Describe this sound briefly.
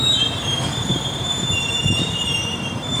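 Motorcycle riding slowly through street traffic, heard from on the bike: a low engine and road rumble under a high-pitched squeal that wavers between several pitches.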